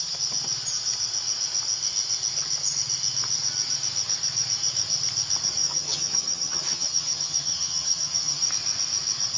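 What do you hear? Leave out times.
Insects trilling in the forest: a steady, high-pitched, fast-pulsing drone that carries on without a break.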